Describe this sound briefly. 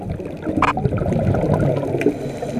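Underwater recording of scuba divers' exhaled bubbles and water movement: muffled gurgling and crackling.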